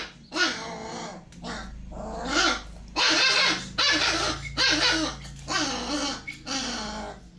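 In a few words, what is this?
puppy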